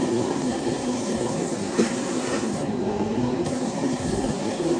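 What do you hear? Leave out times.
Airbrush spraying with a steady hiss of air over the constant drone of the painting setup's motor.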